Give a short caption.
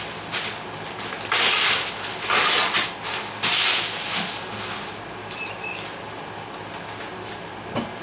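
Wooden boards handled on a workbench: a few rustling, scraping passes.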